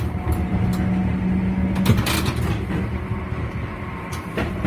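Okayama Electric Tramway streetcar running along its street track, heard from inside the car: a steady low motor hum and rumble, with scattered clicks and one sharp knock about one and a half seconds in.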